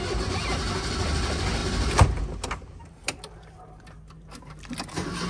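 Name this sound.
car starter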